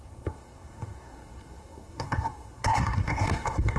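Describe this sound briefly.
Plastic model railway track and its dropper wires being handled on a cork-covered board. A few faint ticks.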